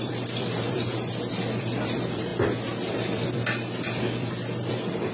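Chicken broth pouring from a can into a slow cooker: a steady run of liquid, with a knock about halfway through and two light clicks soon after.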